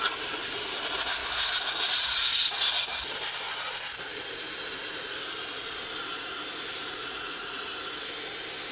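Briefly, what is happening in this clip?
Aerosol spray can hissing through a straw nozzle onto metal drill parts.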